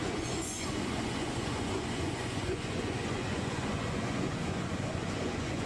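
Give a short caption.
Electric commuter train passing close by on the track.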